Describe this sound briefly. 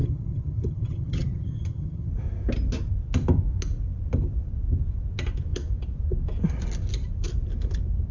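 Scattered metal clinks and clicks of hand tools against the parts of a Honda Civic manual transmission's shift rods and case during reassembly, irregular and quick, over a steady low hum.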